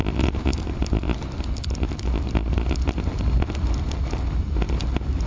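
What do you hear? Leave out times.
Wind rumbling on the microphone of a camera mounted on a moving motorcycle in the rain, with raindrops crackling against the camera over the road noise.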